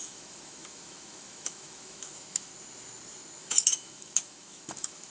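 Small screwdriver prying at the plastic locking tabs of a Panasonic VF200 inverter's housing: scattered sharp plastic clicks and taps, with the loudest cluster about halfway through.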